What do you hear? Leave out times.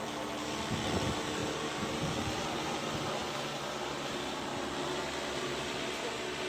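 Large multirotor spray drone hovering overhead, its propellers giving a steady buzz made of several held tones.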